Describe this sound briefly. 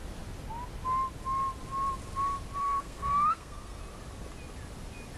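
A run of about seven short whistled notes, each held near the same pitch, with the last one gliding upward. They play over a steady hiss-like noise bed, and a few faint, higher chirps follow after they stop.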